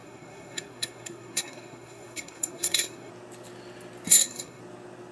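Small rectangular glass nail stones clicking and sliding against a metal dish as it is tilted: scattered light ticks, the loudest a short clatter about three and a half seconds in, over a faint steady hum.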